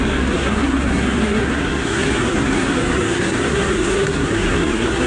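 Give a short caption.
Off-road 4x4's engine running steadily at low revs, with no revving, as the vehicle crawls along a muddy dirt track, heard from inside the cab.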